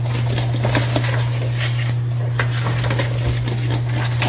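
Steady low room hum with scattered faint clicks and rustles on top.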